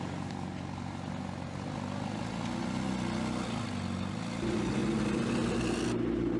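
Ferrari 458 Italia's V8 idling steadily. After an abrupt cut about four seconds in, a McLaren 12C's twin-turbo V8 runs at low speed, louder.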